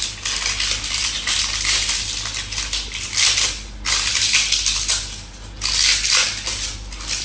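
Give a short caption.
Plastic wrapping on a pack of battery cells crinkling and tearing as it is picked and peeled open by hand, in a long run of irregular crackles, over a steady low hum.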